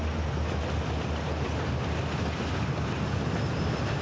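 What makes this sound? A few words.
freight train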